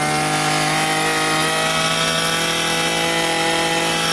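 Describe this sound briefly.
Maruyama 26cc two-stroke brush cutter engine (34 mm bore) on a test run.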